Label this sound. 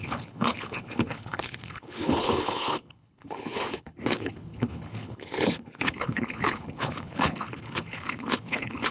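eating noodles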